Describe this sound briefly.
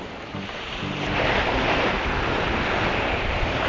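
Surf waves washing onto the beach, with wind buffeting the microphone.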